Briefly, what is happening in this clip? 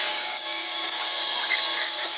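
Band saw running and cutting a curved profile in a wooden board, in several stretches.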